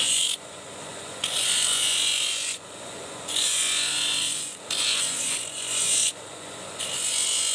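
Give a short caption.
An electric motor runs steadily with an abrasive wheel on its shaft, and the edge of a small leather sandal is pressed against the wheel again and again.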